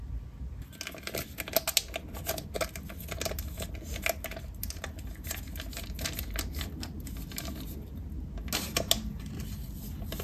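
Plastic candy-kit packaging crinkling and crackling as it is squeezed and handled, in many small sharp clicks. Near the end comes a hissing tear as a plastic film is peeled off a tray.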